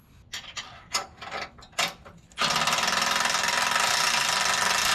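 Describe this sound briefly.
Metal clinks and knocks of wrenches and bolts at a boat trailer's leaf-spring hanger.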